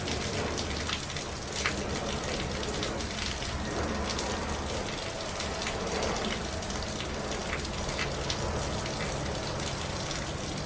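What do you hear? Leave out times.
Heavy rain falling and splashing on a surface.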